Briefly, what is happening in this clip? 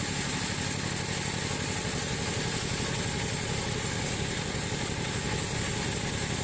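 Sawmill band saw ripping lengthwise through a large teak log: a loud, steady machine drone with a constant high whine that does not let up.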